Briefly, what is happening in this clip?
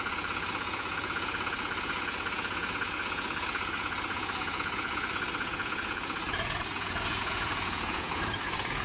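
Swaraj tractor diesel engines running steadily.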